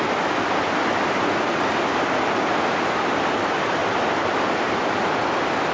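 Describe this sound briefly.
River rapid: whitewater pouring over rock ledges and through boulders in a steady, unbroken rush.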